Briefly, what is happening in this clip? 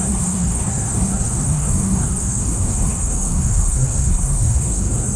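Steady high-pitched drone of insects in the trees, over a low rumble of wind on the microphone.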